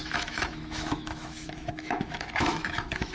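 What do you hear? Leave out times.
A cardboard trading-card box and its foil-wrapped pack being handled: an uneven run of clicks, taps and cardboard rustles.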